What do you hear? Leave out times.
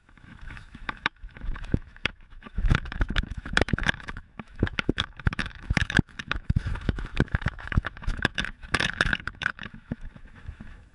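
Handling noise from a GoPro worn by a moving dog.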